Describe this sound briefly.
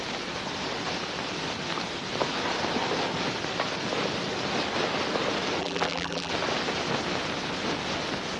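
A steady hiss of background noise.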